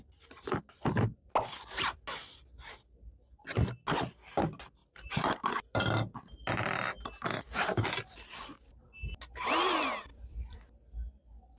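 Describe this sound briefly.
Cardboard box and hard plastic vacuum-cleaner parts being handled: a quick string of knocks, thunks and scrapes as pieces are unpacked and set down on a table.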